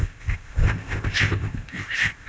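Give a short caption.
A small dog and a tabby cat play-fighting on a bed: irregular bursts of the dog's breathing and noises amid scuffling and soft thumps on the bedding.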